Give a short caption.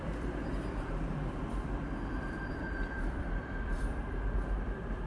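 Articulated electric tram passing close by on street track: a steady rumble of wheels and running gear.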